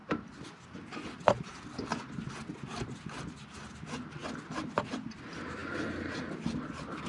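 A long screwdriver scraping and prying at the rear of a 136-amp alternator's cast aluminium case, working the voltage regulator loose. Light metal-on-metal rubbing with a few sharper clicks and taps.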